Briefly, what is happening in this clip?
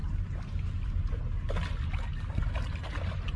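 Water splashing and trickling as a hooked trevally thrashes at the surface beside the rocks, in irregular bursts. A steady low wind rumble on the microphone runs underneath.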